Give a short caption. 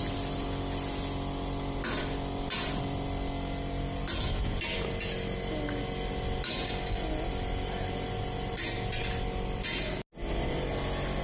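Compressed-air paint spray gun hissing in many short bursts as paint is sprayed onto a truck's body panel, over a steady background hum.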